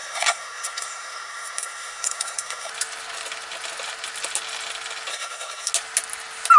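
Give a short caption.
Scattered light clicks, taps and rattles of hand work on a bare LCD panel: handling its backlight cable and tape and working a small screwdriver at the metal frame.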